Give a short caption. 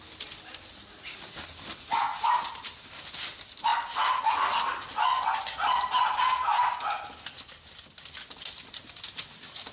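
West Highland White Terriers playing, with high-pitched whining and yipping in several bursts.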